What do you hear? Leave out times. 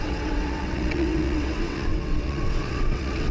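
Go-kart engine running at racing speed, heard from on board the kart.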